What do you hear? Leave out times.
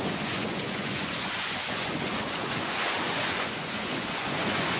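Water rushing and splashing along a Sabre 36 sailboat's hull as it sails upwind through a choppy sea, in loud surges, with heavy wind buffeting on the microphone.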